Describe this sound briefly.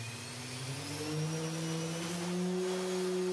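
Washing machine's brushed universal motor running with no load on its shaft, driven from 220 V through a speed controller.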